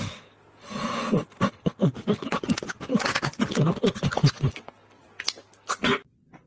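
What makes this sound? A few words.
dog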